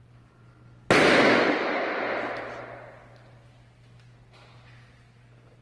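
A rubber balloon bursts once, about a second in, with a sharp pop followed by a long reverberant tail that dies away over about two seconds in a large hard-walled stairwell atrium. The pop is the impulse used to record the room's impulse response.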